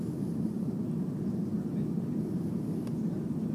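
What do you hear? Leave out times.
Steady engine and airflow noise inside the cabin of a Boeing 737-300 airliner descending on approach to land, a low, even noise with no breaks.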